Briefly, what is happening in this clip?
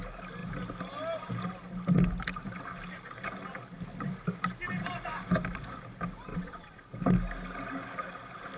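A small sailboat's hull running through choppy water.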